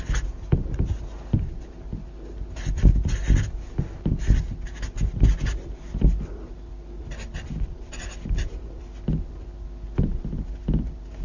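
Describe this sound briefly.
Black marker pen writing digits on a board: a quick run of short strokes one after another, with brief pauses between groups, over a steady low room hum.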